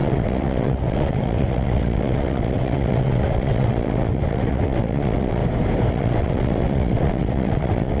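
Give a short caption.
Suzuki GSX1400 inline-four engine running at a steady road cruise under a loud, constant rush of wind on the microphone.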